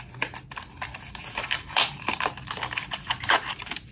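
Irregular small clicks and taps of a small cardboard box being handled and opened by hand, with a few sharper clicks about two seconds in and again near the end.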